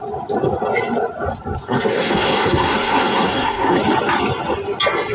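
Chopped tomatoes sizzling and bubbling in oil in an aluminium cooking pot. A metal spoon stirs them, with a couple of light knocks against the pot near the end.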